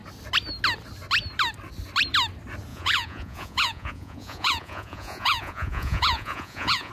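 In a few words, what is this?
squeaky toy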